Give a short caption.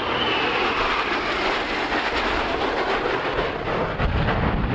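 Four F/A-18 Hornet fighter jets passing overhead in formation: loud, steady jet engine noise.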